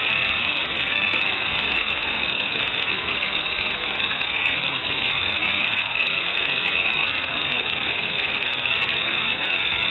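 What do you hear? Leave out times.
Zip-line trolley's pulleys running at speed along the steel cable, with a rushing of air.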